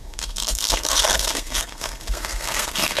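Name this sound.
card pack wrapper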